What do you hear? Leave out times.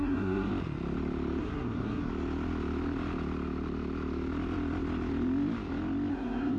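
Motocross motorcycle engines revving, their pitch rising and falling over and over without a break.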